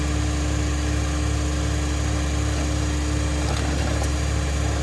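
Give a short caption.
Diesel engine of a New Way rear-loader garbage truck running at raised revs with a steady whine while the packer works.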